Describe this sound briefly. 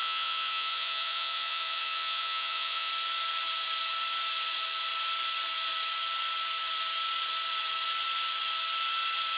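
Arbortech Mini Pro power carver running at constant speed while its cutting disc scoops shallow scallops into a wooden board: a steady whine that holds one pitch, over a dense hiss.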